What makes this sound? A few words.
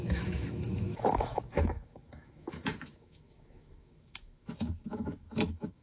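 frying meat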